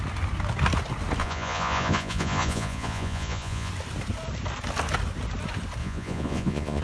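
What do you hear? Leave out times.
Loud rushing noise with a deep low rumble and scattered crackles, mixed with people's voices.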